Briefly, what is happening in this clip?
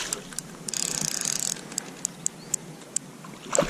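A hooked barbel splashing at the surface as it is drawn over the landing net, in four separate bursts of splashing, with a few sharp ticks between the first bursts.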